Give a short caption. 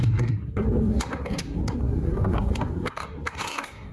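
A few light clicks.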